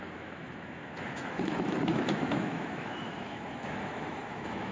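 Aerial fireworks bursting: a quick cluster of sharp bangs about one and a half seconds in, followed by a low rolling rumble, over a steady background noise.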